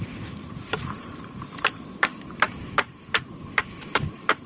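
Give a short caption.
Large bushcraft knife chopping into an upright split-wood paddle blank to rough out the shaft.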